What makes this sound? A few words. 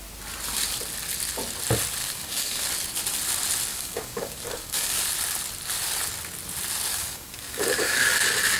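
ice cream scoop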